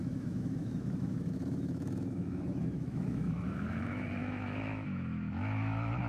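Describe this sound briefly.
Harley-Davidson motorcycle's V-twin engine idling and being revved, the pitch rising and falling with each blip of the throttle.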